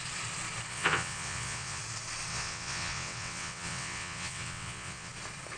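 Tamarind water poured into a hot pan of frying bitter gourd slices and onion, setting off steady sizzling that jumps up right at the start. A wooden spatula stirs through it, with one short sharp sound about a second in.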